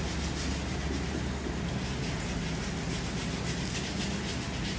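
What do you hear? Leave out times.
Nail files and a foot file rubbing and scraping on nails and skin during a manicure and pedicure, over a steady low hum.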